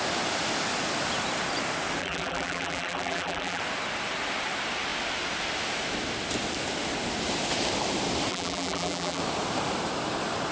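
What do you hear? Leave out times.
Ocean surf breaking and washing up a sandy beach: a steady rushing that swells and eases as the waves come in.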